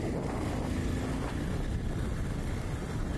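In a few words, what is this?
motorcycle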